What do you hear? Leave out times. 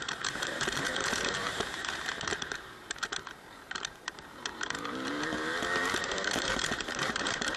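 Honda CR250 two-stroke dirt bike engine being ridden hard, revving up and dropping back again and again, with rattling and clatter over it.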